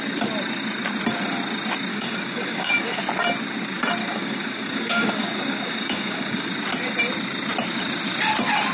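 A long steel bar being driven into the base of a plastered brick wall, about a dozen sharp blows at roughly one a second, knocking brick and mortar loose as the wall is demolished.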